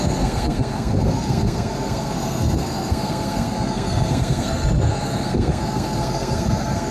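WAG-7 electric locomotive standing with its machinery running: a steady low rumble and hum, broken by uneven low thumps throughout.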